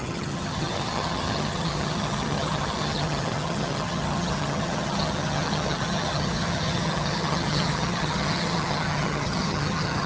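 Steady low drone of a large ferry's engines, two low hum tones under a wide rush of wind and water noise.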